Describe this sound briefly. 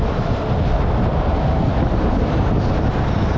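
Go-kart running at speed around an indoor track, heard from a camera mounted on the kart: a loud, steady, dense rumble of the kart's drive and tyres with no clear engine note.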